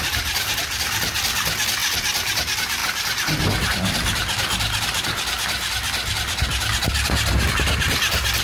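Toy parrot's wings flapping, a soft, fast scratchy rustle. There is a faint tap about seven seconds in.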